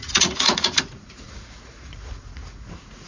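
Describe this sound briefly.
Three rooster crows.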